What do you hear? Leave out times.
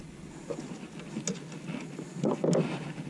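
Scattered light clicks and knocks of gear being handled aboard a kayak.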